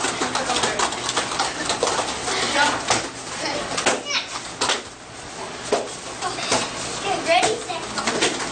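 Indistinct chatter of children's voices, broken by irregular sharp slaps of bare feet landing on the training mat as they run and jump the hurdles.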